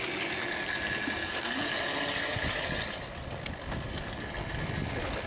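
Small electric scooter's motor and drive running as it rolls on asphalt, a steady high whine that fades about three seconds in as the scooter pulls away.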